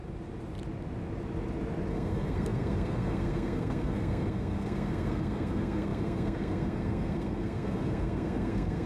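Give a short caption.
Steady roar of jet engines and rushing air inside an Airbus A320's cabin during the descent to land.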